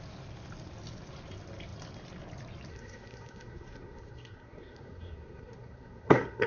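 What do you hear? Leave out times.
Milk being poured into rice cooking in a cast iron pan: a faint, steady pouring trickle.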